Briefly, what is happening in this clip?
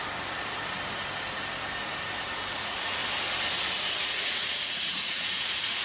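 Chamber vacuum packing machine's pump running steadily under the rustle and rub of a plastic bag of cashews being handled in a stainless steel forming box.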